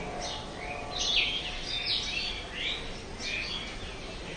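Small birds chirping faintly, several short high chirps a second, over a steady low hiss.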